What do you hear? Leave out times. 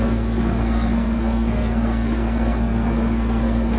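A steady low mechanical hum with one held tone.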